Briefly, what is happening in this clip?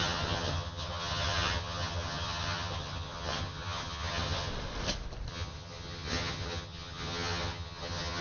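Large fabric inflatable lemonade stand being unfolded and pulled about by hand: rustling and swishing of the fabric in irregular swells, with a few sharper flaps.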